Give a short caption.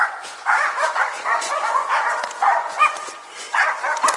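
Several Karelian-Finnish laikas barking in repeated clusters with short pauses, baying at a marten they have found.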